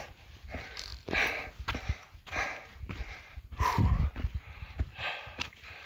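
A man breathing hard and fast, a breath roughly every half second, heaving from the effort of a steep uphill climb under a heavy backpack. One breath about four seconds in is louder than the rest.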